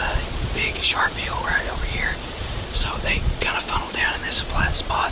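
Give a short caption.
A man talking in a whisper throughout, with hissing consonants.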